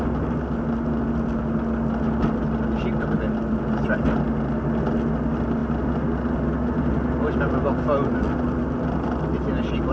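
Triumph TR7 engine running at a steady, light cruise, heard from inside the cabin with tyre and road noise. Its steady hum drops away near the end.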